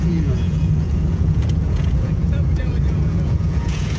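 Steady rumble of a moving vehicle, with road and wind noise, heard from inside the vehicle.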